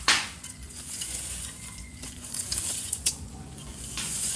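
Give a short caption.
Garden hoe scraping and chopping through weeds, soil and dry leaf litter in repeated, irregular strokes.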